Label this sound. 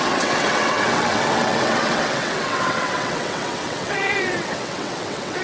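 cat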